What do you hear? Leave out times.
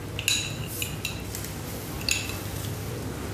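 A spoon clinking against a small glass jar as oil is spooned out of it, several light, sharp clinks at uneven intervals.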